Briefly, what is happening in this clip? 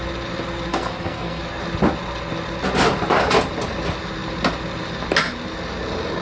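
Sharp clicks and clunks from an X-ray machine's tube head as it is moved by hand and locked into position, about eight knocks at irregular intervals. A steady electrical hum runs underneath.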